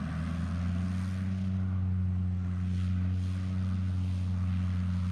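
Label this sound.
turboprop plane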